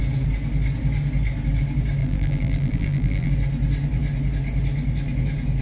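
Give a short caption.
Square-body Chevrolet pickup's engine idling steadily, a deep, even pulse with no revving.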